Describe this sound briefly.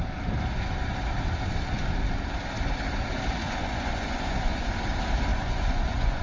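CLAAS Lexion combine harvester running under load while cutting and threshing soybeans. Its engine and threshing machinery make a steady noise that grows a little louder as it draws close.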